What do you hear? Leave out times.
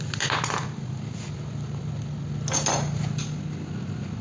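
Small metal hand tools clicking, tapping and scraping on a dismantled chainsaw's metal crankcase, with a handful of sharp taps spread through.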